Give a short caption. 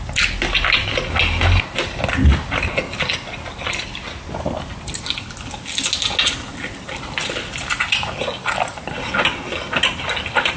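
Mouth sounds of eating birria tacos dipped in consommé: wet chewing, bites and lip smacks coming in irregular clicks.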